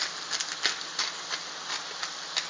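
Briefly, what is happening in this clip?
Ground beef sizzling steadily in a frying pan.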